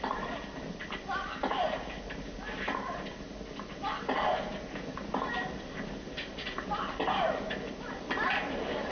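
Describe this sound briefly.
Tennis rally on a clay court.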